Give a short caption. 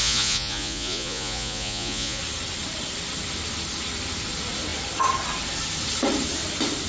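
Food sizzling in hot oil in a cooking pot.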